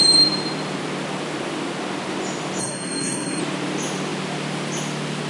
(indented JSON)
{
  "title": "Mikisew Provincial Park, Ontario, Canada - Broad-winged hawk",
  "date": "2016-07-24 19:00:00",
  "description": "Broad-winged hawk on top of tall tree, several other species heard. Also passing car, distant motorboats. Zoom H2n with EQ and levels post.",
  "latitude": "45.82",
  "longitude": "-79.51",
  "altitude": "363",
  "timezone": "America/Toronto"
}